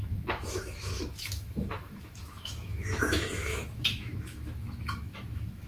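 Two people eating soup: slurping broth off metal spoons and chewing, with light clicks of spoons and chopsticks against the bowls, the sharpest about three and a half seconds in. A low steady hum runs underneath.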